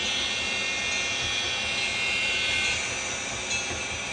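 N-scale model diesel locomotives running past on the track, a steady high whine of their small electric motors with wheel and track noise underneath.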